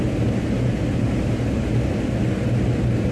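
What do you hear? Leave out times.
Steady low hum and rumble inside a Delhi Metro Pink Line train car standing at a platform, from the train's onboard equipment running.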